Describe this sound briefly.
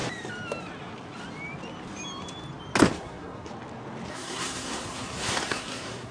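Scattered dull thuds and knocks.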